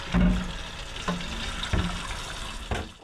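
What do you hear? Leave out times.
Kitchen tap running into a stainless-steel sink as dishes are washed, with a few knocks of a dish against the sink.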